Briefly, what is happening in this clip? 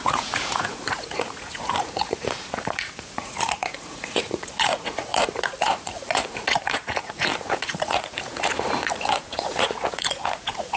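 Close-miked biting and chewing of Okdongja milk caramel ice cream bars: repeated crisp crunches as the hard coating breaks, mixed with chewing of the milk ice cream inside, going on without a break.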